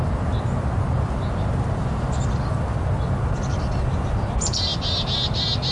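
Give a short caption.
Black-capped chickadees calling: scattered faint high chip notes.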